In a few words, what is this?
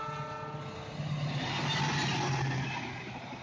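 train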